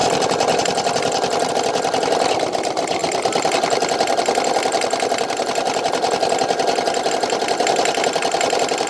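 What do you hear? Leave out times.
Brother PE800 embroidery machine stitching a patch, its needle running steadily.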